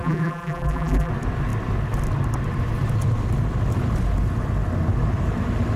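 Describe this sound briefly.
A car driving along a road.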